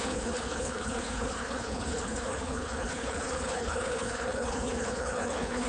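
Honeybees of a strong, vigorous colony buzzing steadily over an open hive.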